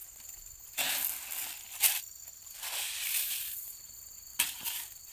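Granular NPK fertiliser pouring from a container into a hole in the soil, a hissing patter of pellets landing on earth and dry twigs, with a few sharp clicks and rustles of leaf litter. A faint steady insect drone sits behind it.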